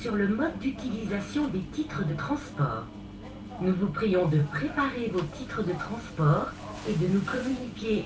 Spiez nach Goppenstein
Fahrt im Zug nach Goppenstein
Spiez, Schweiz, 11 July 2011, 19:15